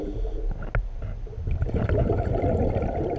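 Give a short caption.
A diver's breathing heard underwater.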